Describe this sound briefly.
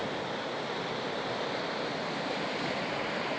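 Sea surf churning and surging among rocks in a narrow coastal chasm: a steady rush of breaking water.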